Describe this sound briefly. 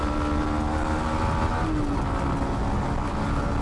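Motorcycle engine running hard at high speed.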